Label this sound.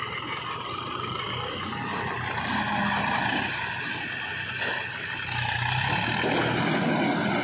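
backhoe loader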